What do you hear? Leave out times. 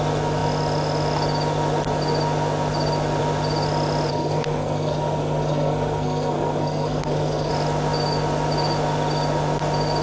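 Night insects chirping faintly in short, high, pulsed trills over a steady low hum.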